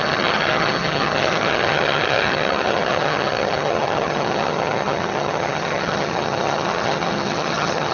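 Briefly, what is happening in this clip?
Boeing 767-300ER's General Electric CF6 turbofans running with a steady roar and a high fan whine as the airliner lines up and moves along the runway.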